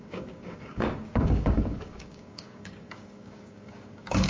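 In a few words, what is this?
pressure washer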